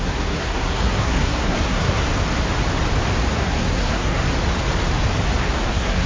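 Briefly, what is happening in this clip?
Steady rush of wind noise on the microphone of a moving motorcycle.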